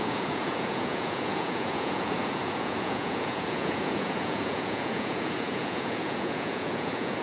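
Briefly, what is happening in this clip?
Steady wash of sea surf on a sandy beach, an even rushing noise with no distinct sounds standing out.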